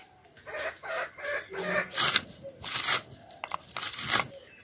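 Crisp crunching slices as a raw banana flower is chopped against an upright cutting blade, several strokes in a row. Chickens cluck in the background.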